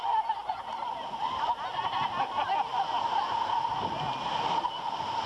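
Seawater splashing and sloshing as people clamber onto an inflatable banana boat, with a steady high hum underneath.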